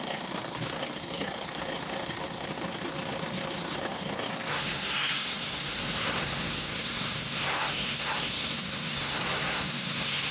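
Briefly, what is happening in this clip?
Pressure-washer jet hissing and spattering against a heavy truck's rear wheel hub and brake assembly, washing out brake dust and grime.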